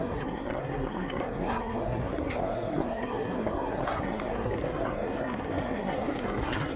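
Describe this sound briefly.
Rushing water of a monsoon waterfall: a loud, steady roar, with a few faint ticks through it.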